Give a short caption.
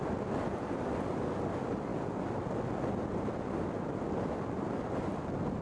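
Loud, steady wind rush buffeting the microphone of a camera on a Yamaha TDM900 motorcycle riding at road speed in a gusty storm, with the ride's road and engine noise underneath.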